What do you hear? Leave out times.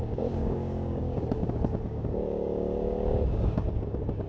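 KTM Super Duke's V-twin engine from onboard.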